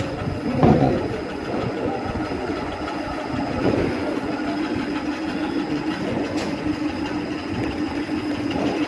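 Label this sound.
machine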